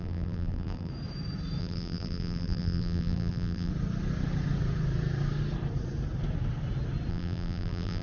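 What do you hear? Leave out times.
Street traffic: a steady low rumble of passing vehicle engines.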